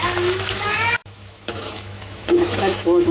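Battered baby corn sizzling as it deep-fries in hot oil in an aluminium kadai, with a perforated metal spatula stirring and clicking against the pan. The sound breaks off for a moment about a second in.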